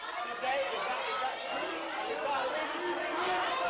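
Many students talking at once, a dense mass of loud overlapping voices that breaks out suddenly and stays loud.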